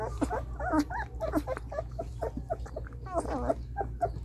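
18-day-old German Shepherd–Belgian shepherd cross puppies whimpering and squeaking in many short, rapid high-pitched calls, with a longer, louder whine about three seconds in.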